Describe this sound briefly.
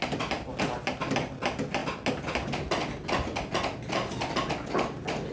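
Many small hammers tapping on chisels and punches, carving cowhide for sbek shadow-puppet panels.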